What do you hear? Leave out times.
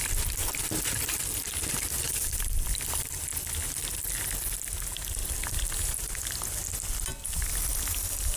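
Egg frying in hot bacon grease in a cast iron skillet.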